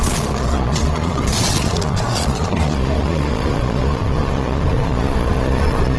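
Tissue paper rustling and crinkling as shoes are lifted out of a cardboard box, ending with a light knock about two and a half seconds in, over a steady low background rumble.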